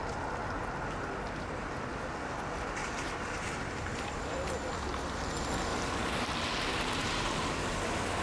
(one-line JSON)
{"title": "Berlin: Vermessungspunkt Maybachufer / Bürknerstraße - Klangvermessung Kreuzkölln ::: 28.01.2013 ::: 16:57", "date": "2013-01-28 16:57:00", "latitude": "52.49", "longitude": "13.43", "altitude": "39", "timezone": "Europe/Berlin"}